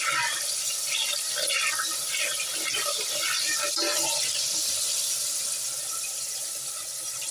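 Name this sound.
frying coconut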